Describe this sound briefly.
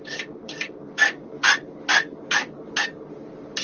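An old farrier's rasp filing red-hot steel clamped in a vise, hot rasping to clean up the piece.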